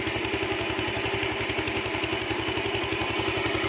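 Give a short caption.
Small single-cylinder stationary engine running steadily, driving an irrigation water pump by V-belt.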